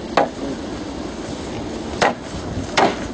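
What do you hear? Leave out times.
A hatchet striking wooden fence poles.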